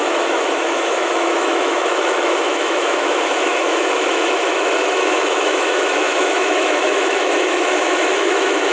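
Swaraj tractor's diesel engine running steadily while it works through flooded mud on iron cage wheels.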